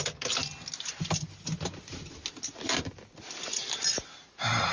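A bunch of keys jangling and clinking in a car cabin, a run of short sharp rattles with the loudest clink about two and a half seconds in.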